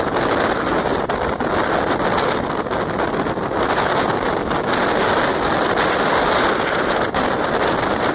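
Steady, loud rush of wind buffeting the microphone over the rolling noise of a moving train, heard from aboard the train.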